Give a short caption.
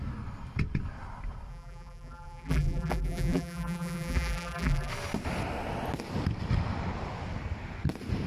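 Aerial fireworks shells bursting in quick succession.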